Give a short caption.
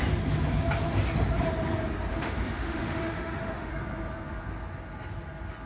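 Loaded CSX coal train passing close: hopper cars rumbling and clattering over the rail joints.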